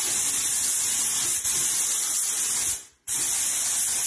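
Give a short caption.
Compressed-air paint spray gun hissing as it sprays paint onto a steel bike frame.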